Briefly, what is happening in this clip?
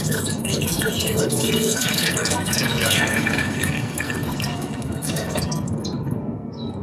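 Water poured from a glass jug into a stainless steel stockpot, splashing in two long pours and a shorter third.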